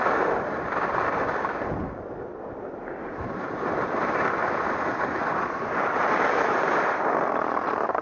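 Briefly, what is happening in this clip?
Wind rushing over a helmet-mounted camera's microphone and skis scraping across groomed snow on a downhill run.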